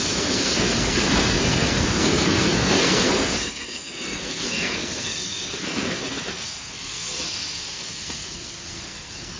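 Freight train cars rolling past close by: a heavy rumble and clatter of wheels on rail, with high-pitched wheel squeal. The last cars go by in the second half, and the sound dies down as the train moves off.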